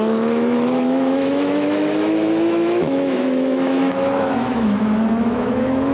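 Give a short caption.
Ford Focus RS's turbocharged 2.3-litre four-cylinder engine being driven hard through the gears, its pitch climbing in each gear and dropping back at every upshift, again and again.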